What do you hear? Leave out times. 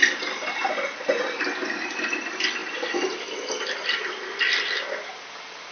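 Water poured from a glass jug through a funnel into a glass bottle, faintly trickling and splashing, with the bottle's ring rising in pitch as it fills.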